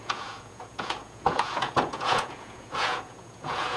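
Front section of a Compaq Presario 2200 computer case being worked and slid off by hand: a series of short scrapes and sharp clicks.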